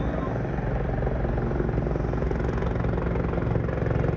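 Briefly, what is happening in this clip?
Police helicopter flying low overhead, its rotor beating steadily.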